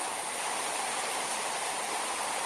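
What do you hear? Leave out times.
Heavy rain falling in a steady downpour onto a mesh shade net and a parked car, with water streaming off the net's edge. The rain is an even, unbroken hiss throughout.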